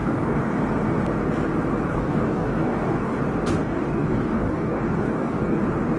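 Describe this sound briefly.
Steady noise of aircraft in flight, engine and rushing air, with no distinct events.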